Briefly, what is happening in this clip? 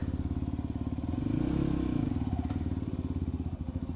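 Yamaha WR155R single-cylinder engine idling and putting along at walking pace.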